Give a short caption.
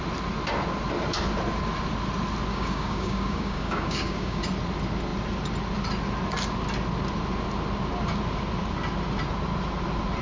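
A fire engine's engine and pump run steadily with a constant whine, under scattered knocks and scraping of tools working through the burnt trash in a steel dumpster.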